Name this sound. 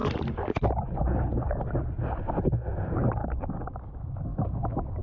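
underwater water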